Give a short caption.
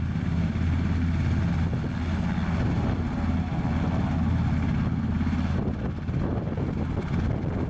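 Sikorsky S-92 search-and-rescue helicopter running on the ground with its rotors turning: its twin turbine engines and rotors make a steady, loud sound with a hum of fixed tones.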